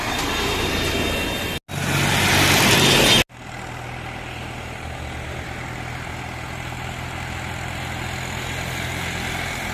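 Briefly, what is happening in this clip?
Swaraj farm tractors' diesel engines running steadily as they drive past on the road, amid passing traffic.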